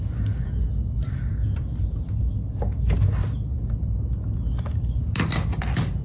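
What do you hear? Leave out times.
Craftsman ratchet and socket working a bolt on a scooter's final-drive case.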